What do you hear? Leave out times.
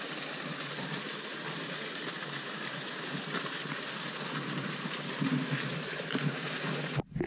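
Steady rush of a small mountain stream and waterfall.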